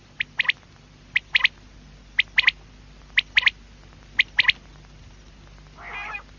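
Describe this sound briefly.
Quail calling.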